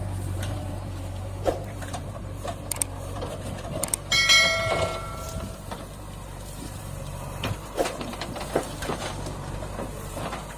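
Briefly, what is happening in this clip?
Diesel engines of a tractor and a backhoe loader idling, a steady low hum.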